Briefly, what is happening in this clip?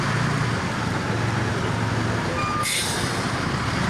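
Steady traffic noise: heavy vehicle engines humming and tyres on the road, heard while moving slowly past.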